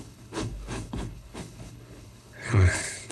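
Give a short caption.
Light taps, clicks and rubbing as a hand-held electric accelerator pedal is shifted against the firewall and carpet.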